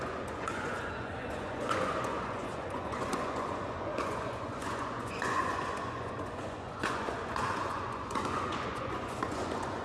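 Pickleball paddles striking a hard plastic ball during a doubles rally: a string of sharp pops, roughly a second apart and unevenly spaced, echoing in a large indoor hall, with the chatter of other players underneath.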